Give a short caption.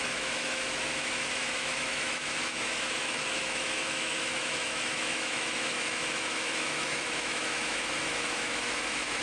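HK-0104/B movable bridge saw cutting a marble slab: its motor runs steadily while the water-cooled diamond disc grinds through the stone. The result is a steady hiss with a hum under it.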